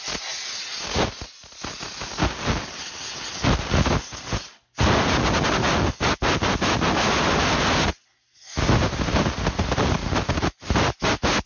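Compressed-air blow gun blasting dust out of a wood stove blower's squirrel cage fan wheel: loud hissing blasts with two short breaks, ending in a run of quick on-off bursts.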